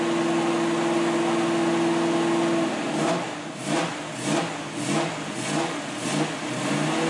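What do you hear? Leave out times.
Freshly rebuilt small-block Chevy V8 with Holley Sniper fuel injection running just after its first start-up.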